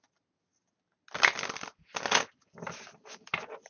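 A tarot deck being shuffled by hand: a run of about five quick shuffling strokes, starting about a second in.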